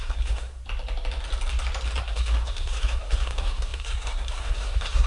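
Typing on a computer keyboard: a quick, dense run of key clicks with a brief pause about a second in, over a low steady hum.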